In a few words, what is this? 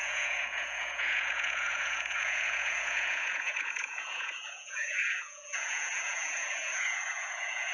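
crowd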